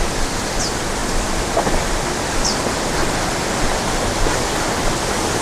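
Rain-swollen river rushing over a low-water ford crossing, a steady hiss of flowing water; a bird chirps faintly twice.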